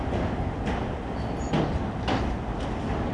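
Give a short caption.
Train running over a steel truss railway bridge, heard from on board.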